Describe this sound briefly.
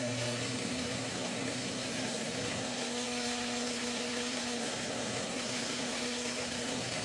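Petrol-engine balloon inflator fan running steadily, blowing cold air into a hot-air balloon envelope during cold inflation.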